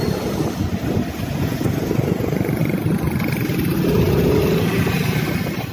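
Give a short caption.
Motorcycle engine running while being ridden through traffic, heard from the rider's position with wind rushing over the microphone.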